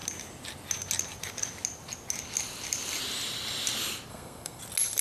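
Small metal parts being handled: light clicks and rubbing from a 1-inch hole saw and its arbor being turned in the hands. A soft rustle runs for about a second midway, and a quick run of four or five sharp clicks comes near the end.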